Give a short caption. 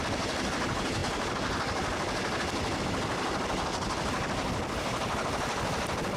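DR class 41 two-cylinder steam locomotive 41 1144 working hard up a gradient, heard from a coach behind it: a steady, loud, rapid beat of exhaust chuffs.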